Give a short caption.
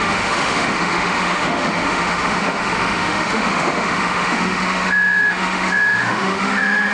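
Wheel loader's diesel engine running and revving up and down as the loader works its arms through a quick-coupler change.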